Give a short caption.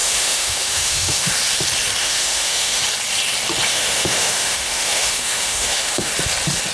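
Tomatoes, onions and ketchup sizzling in a wok, a steady frying hiss. A slotted spatula stirs the food.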